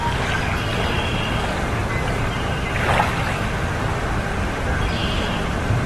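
Small waves lapping at the water's edge over a low steady rumble, with a brief splash-like swish about three seconds in. A few faint, short high chirps come and go.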